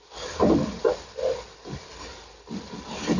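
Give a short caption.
Wooden spoon stirring and scraping diced chicken around a non-stick wok in quick, irregular strokes, with the meat sizzling over high heat.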